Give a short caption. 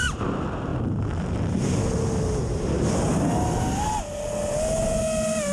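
6S FPV quadcopter's brushless motors on T-Motor props, heard through the onboard camera.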